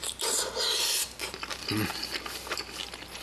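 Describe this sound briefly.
Close-miked chewing and biting of kimpitang, battered fried pork under sticky kimchi sauce and melted mozzarella, with many small wet mouth clicks.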